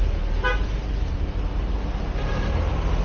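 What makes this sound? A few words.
traffic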